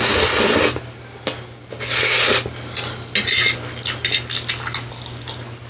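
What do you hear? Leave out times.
A metal fork clinks and scrapes against a plate while twirling instant pancit canton noodles.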